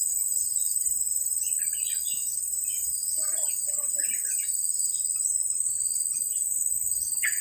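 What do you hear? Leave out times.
Steady, high-pitched drone of a tropical insect chorus with a regular pulsing call running through it, and a few scattered bird chirps.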